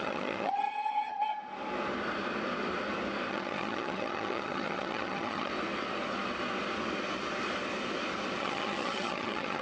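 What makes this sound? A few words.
steam locomotive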